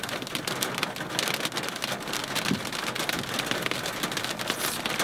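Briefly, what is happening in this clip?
Heavy rain and hail pelting down: a dense patter of sharp hits.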